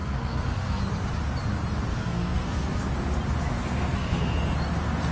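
Steady low outdoor rumble with faint, short high chirps now and then, like small birds in the distance.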